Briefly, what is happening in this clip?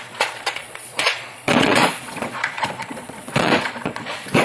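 Parts of a CYMA CM-032 M14 airsoft rifle clicking and knocking as they are handled and fitted together: irregular light clicks.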